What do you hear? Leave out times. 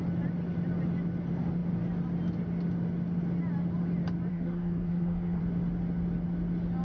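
Steady engine and airflow noise inside the cabin of a jet airliner descending on its landing approach.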